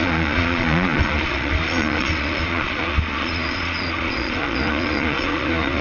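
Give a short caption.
Dirt bike engine running at speed, its pitch rising and falling with the throttle, over heavy wind rumble on the helmet camera.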